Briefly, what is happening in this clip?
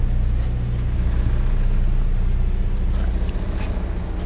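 Small passenger ferry's engine running with a steady low hum, heard from the open deck, with patches of rushing noise over it now and then.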